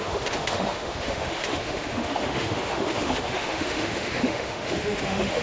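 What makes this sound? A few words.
waves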